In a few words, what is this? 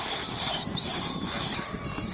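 crosscut saw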